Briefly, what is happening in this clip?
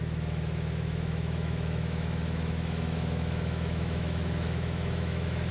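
Aerobatic biplane's piston engine and propeller heard from inside the cockpit, running steadily at power through the manoeuvres.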